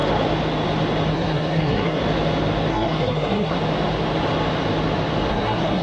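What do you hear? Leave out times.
Cessna 172's piston engine and propeller heard from inside the cabin: a steady drone with a constant low hum, holding one level.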